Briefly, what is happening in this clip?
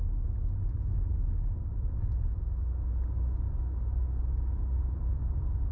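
Steady low rumble of a car driving at road speed, tyre and engine noise heard from inside the cabin, with a faint steady high hum.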